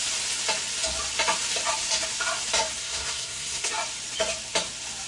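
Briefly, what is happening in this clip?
Chopped onion frying in hot oil in a metal pot, stirred with a metal spoon.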